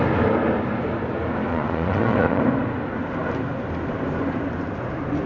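Steady outdoor city ambience: a constant low rumble with the voices of people nearby mixed in.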